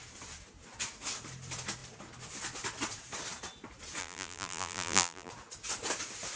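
Scissors cutting and snipping through the packing tape on a cardboard shipping box, a run of short clicks, scrapes and rustles, with the sharpest snap about five seconds in.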